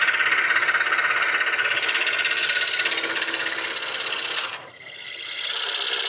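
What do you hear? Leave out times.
Scroll saw running and cutting an oval opening in a thin wooden panel: a fast, even buzz of the up-and-down blade.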